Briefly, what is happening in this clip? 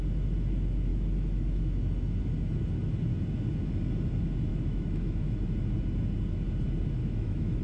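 Steady in-flight cabin noise of a Boeing 737-800 heard from a window seat over the wing: the low rumble of its jet engines and airflow.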